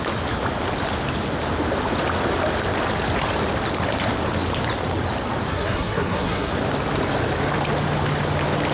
Meggenhorn, Schweiz - Anlegen eines Raddampfers
Eine organische Mischung von verschiedensten Geräuschen, die sich gegenseitig ergänzen. Motorboot, Militärflieger, Schiffshorn, Wasserwellen. Und durch alles fährt ungestört der Raddampfer seine Strecken ab.
Juni 2001